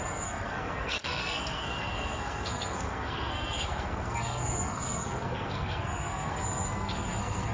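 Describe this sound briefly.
Cedar waxwings giving their thin, high-pitched trilled calls over and over.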